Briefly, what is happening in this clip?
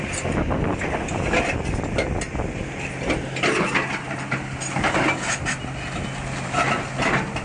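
Caterpillar 336D excavator working with a hydraulic rock breaker: its diesel engine runs under load.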